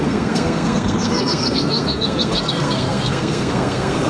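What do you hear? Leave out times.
Heavy Mercedes-Benz dump truck, loaded, with its diesel engine running as it drives past, a steady rumble mixed with road noise.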